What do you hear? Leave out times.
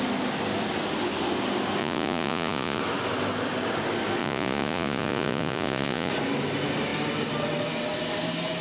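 Sydney double-deck electric suburban train (C set) pulling away along the platform: a steady rumble and clatter of wheels on rail, with a motor whine rising in pitch as it gathers speed.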